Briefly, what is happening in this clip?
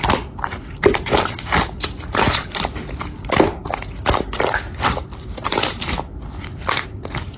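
Pink clear slime being squeezed, pressed and stretched by hand.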